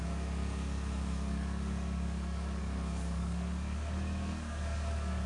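Pro-Drive 36 hp mud motor running steadily under way. Its note drops briefly a little before the end and then picks back up.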